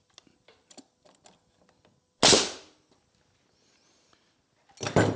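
A pneumatic coil nailer fires once, about two and a half seconds in, driving a nail through a 2x4 joint of a small roof truss, with a few faint handling clicks before it. A louder knock follows near the end.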